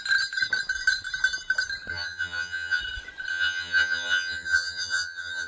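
Bird dog's collar bell jingling steadily and rapidly as the dog runs.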